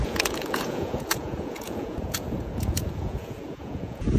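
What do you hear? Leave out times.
A run of cooking sounds: food sizzling in a hot frying pan on a gas camp stove.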